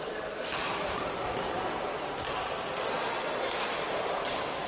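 Badminton rally: rackets striking the shuttlecock in a string of sharp cracks at irregular gaps of about half a second to a second, over the chatter of voices in a large hall.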